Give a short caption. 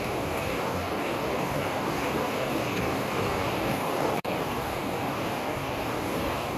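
Shallow, fast mountain stream rushing over rocks and stones: a steady rush of running water.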